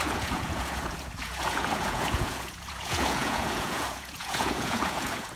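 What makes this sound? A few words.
paddle splashing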